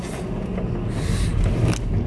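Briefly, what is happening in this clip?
Car engine and road rumble heard from inside the cabin, growing steadily louder as the car pulls away and gathers speed, with a few light clicks.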